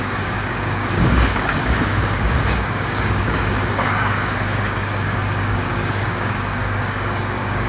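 Bedding and clothes rustling as a person lies down on a bed, loudest about one to two and a half seconds in, over a steady low hum of room noise.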